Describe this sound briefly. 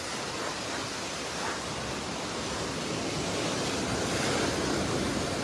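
Hurricane-driven storm surf breaking and surging over a seafront road, with wind.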